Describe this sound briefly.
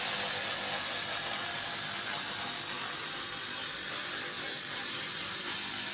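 A 1500 W handheld fiber laser head firing at a rusty steel plate.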